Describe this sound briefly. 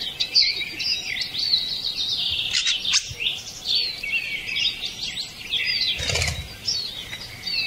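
Wild songbirds chirping and twittering in a dense, continuous chorus of quick high calls.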